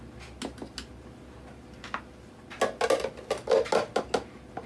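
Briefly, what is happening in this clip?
Plastic knocks, clatter and scraping as chopped onion and bell pepper are tipped and knocked out of an electric food chopper's plastic bowl into a plastic container.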